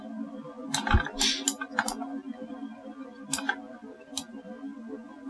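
About half a dozen faint computer mouse clicks at irregular intervals over a low, steady hum.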